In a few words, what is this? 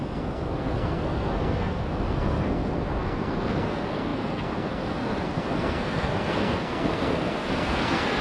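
ocean surf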